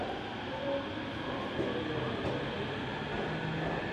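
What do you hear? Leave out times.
Electric commuter train on the move, its traction motors whining in tones that climb in pitch, the sign of the train accelerating, over the steady rumble of the cars.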